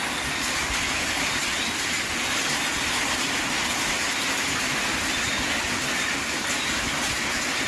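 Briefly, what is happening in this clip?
Dense, continuous chorus of frogs and toads calling on a rainy night, a steady pulsing din.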